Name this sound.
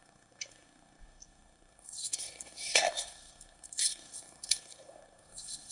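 rustling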